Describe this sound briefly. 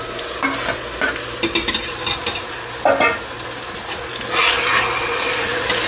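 Chopped red onions sizzling in hot cooking oil in a stainless steel pot, with a metal spoon clinking and scraping against the steel bowl and pot as they are tipped in and stirred.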